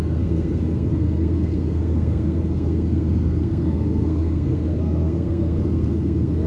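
Steady low drone of a Boeing 737-800 in flight heard inside the cabin: the CFM56 engines and the rush of air past the fuselage.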